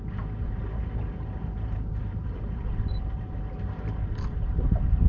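Boat engine idling: a steady low rumble with a faint steady hum over it, and a few faint clicks.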